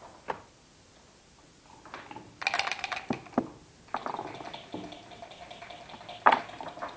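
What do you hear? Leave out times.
Backgammon being played: dice rattled in a cup and rolled out onto the board, and checkers clicked down, heard as spells of rattling clatter between separate sharp clicks.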